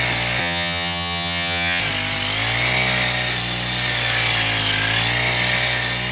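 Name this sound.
bird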